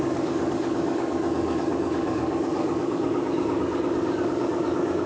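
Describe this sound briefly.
Simulated diesel truck engine sound, steady and even, for an RC dump truck driving off-road.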